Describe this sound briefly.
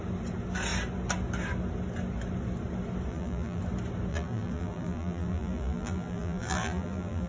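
Steady drone of a commercial kitchen's exhaust hood fan, with a constant low hum.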